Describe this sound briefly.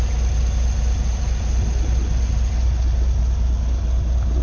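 A 2017 GM L83 5.3-litre V8, swapped into a Jeep Wrangler LJ, idling steadily. Wind gusts on the microphone now and then.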